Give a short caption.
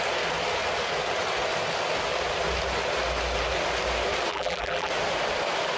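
Motorised Lego City 60197 passenger train running on plastic track: a steady, hiss-like rattle of plastic wheels over the rails together with the electric motor's whir.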